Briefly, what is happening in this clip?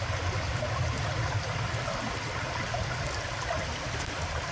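Shallow creek flowing steadily over flat rocks, a continuous babble of water.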